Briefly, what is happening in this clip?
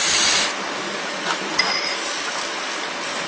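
Hand hammer blows on a steel punch driving the eye through a red-hot steel hammer head on an anvil: about twenty sharp metallic strikes, irregularly spaced with short pauses, over a steady background rush.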